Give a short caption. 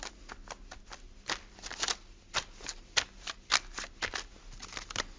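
A paint-loaded sponge dabbed repeatedly through a paper stencil onto a kraft paper bag, the stencil paper rustling under the hands.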